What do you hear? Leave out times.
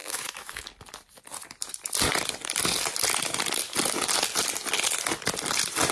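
Clear plastic bag crinkling and tearing as it is handled and opened, a dense run of irregular crackles.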